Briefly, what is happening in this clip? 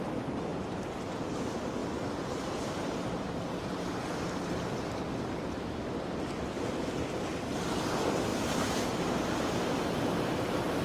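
Surf breaking and rushing, with wind buffeting the microphone.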